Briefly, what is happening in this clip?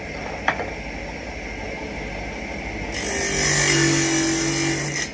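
An electric motor-driven wheel running.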